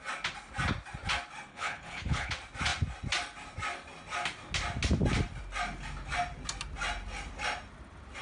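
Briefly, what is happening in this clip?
KDK W40Y 16-inch electric fan running.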